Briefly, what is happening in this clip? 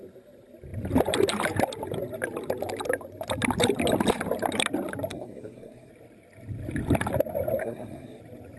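Scuba diver breathing through a regulator underwater.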